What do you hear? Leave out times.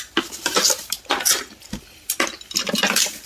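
Red snow crab shells being broken and picked apart at the table: irregular sharp cracks, clicks and scrapes of shell.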